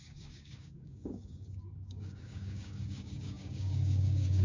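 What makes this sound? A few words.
sponge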